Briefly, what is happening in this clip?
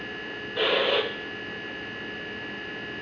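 Steady electrical hum with a few constant whine tones, broken by eight short bursts of static-like noise.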